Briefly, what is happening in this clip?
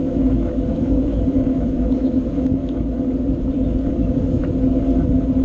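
Wind rumbling on the microphone of a camera riding along on a bicycle, with a steady hum from the ride.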